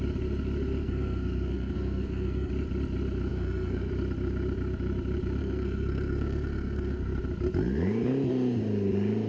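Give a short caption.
Mitsubishi Eclipse four-cylinder engine idling.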